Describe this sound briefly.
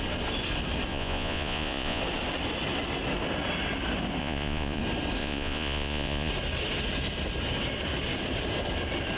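Long mixed freight train of tank cars, lumber-loaded flatcars and covered hoppers rolling past close by: steel wheels running on the rails in a steady, unbroken rumble.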